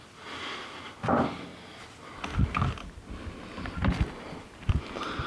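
Several irregular thumps and knocks with light rustling, the loudest about a second in.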